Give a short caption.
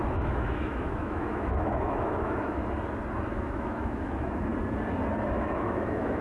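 Jet engines of a Boeing 767 airliner running at taxi power as it rolls slowly.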